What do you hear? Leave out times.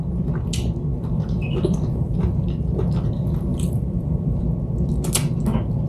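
A person eating with spoon and hand: chewing and wet mouth sounds with scattered short clicks of a spoon against a plate, over a steady low hum.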